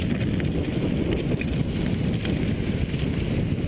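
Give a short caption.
Wind rushing over the camera's microphone and the tyres and frame of a Jamis Dakar XAM mountain bike rattling over a dirt singletrack at speed.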